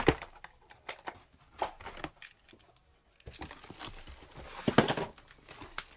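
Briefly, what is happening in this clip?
Cardboard box and paper packaging being handled: rustling and crinkling as parts are lifted out.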